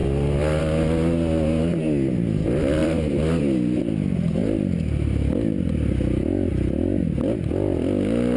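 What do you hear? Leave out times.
Kawasaki motocross bike's engine revving hard and dropping off over and over as the rider accelerates, shifts and brakes around a dirt track.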